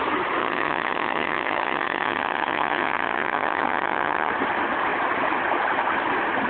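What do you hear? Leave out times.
Creek water running steadily over rocks: an even, unbroken rushing with no distinct splashes.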